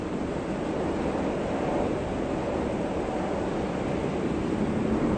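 Steady low rumbling drone, growing slightly louder from about a second in.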